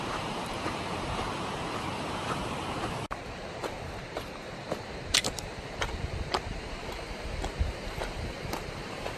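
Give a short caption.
Wind buffeting the microphone.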